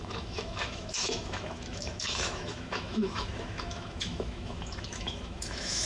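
Close-up eating sounds: pho rice noodles being slurped and chewed, a string of short wet slurps and mouth clicks, the sharpest about a second in.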